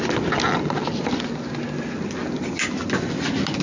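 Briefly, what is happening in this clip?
Scattered light clicks and knocks.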